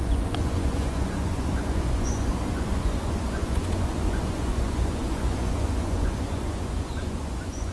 Evangelický kostel, Šonov u Nového Města nad Metují, Provodov-Šonov, Czechia - nahrávka u vstupu do kostela (ambient)
Nahrávka u vstupu do evangelického kostela ve Václavicích.
během festivalu Ars Poetica 2022
Severovýchod, Česko